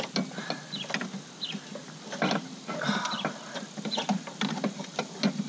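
Irregular metallic clicks and knocks as the old brake master cylinder of a 2004 Cadillac DeVille is worked loose from its mounting by hand, with sharper knocks right at the start, about two seconds in and near the end.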